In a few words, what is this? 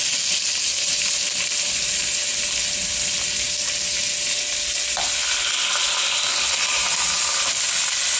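frying chicken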